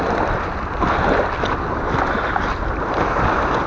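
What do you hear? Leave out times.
Small sea waves washing back and forth over a pebble shore, swelling and easing, with scattered faint clicks of stones. Wind rumbles on the microphone underneath.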